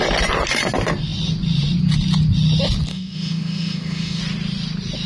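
A metal utensil clinking and scraping against a ceramic plate in a quick run of sharp clinks for about a second near the start, then only a few small knocks.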